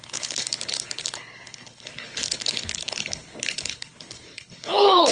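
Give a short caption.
Crinkling and small clicks of plastic packaging being worked at by hand: a package of spare keycaps that is very hard to open.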